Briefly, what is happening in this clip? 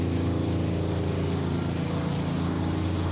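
Vehicle engines running steadily: a constant low hum with a wavering drone above it.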